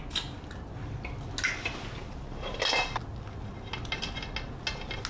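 Cooked rock crab's shell being cracked and pried apart by hand: a few sharp cracks, the loudest about three seconds in, then a run of small crackles near the end.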